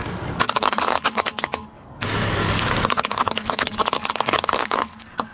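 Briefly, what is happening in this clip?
A car tyre rolling over and crushing a pile of small round objects, with rapid crackling and popping as they burst.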